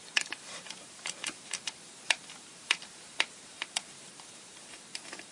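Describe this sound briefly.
Small screwdriver unscrewing screws from the black plastic base of a low-voltage tornado disco light: scattered light clicks and ticks of the tool and the plastic casing being handled.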